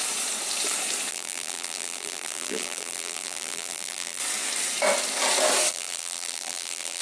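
Sliced boiled taro root (arbi) sizzling in hot mustard oil in a non-stick kadhai, with a few sharp knocks of a spatula against the pan. The sizzle grows louder a little past halfway, as the pieces are stirred into the oil.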